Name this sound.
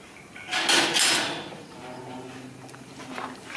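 knock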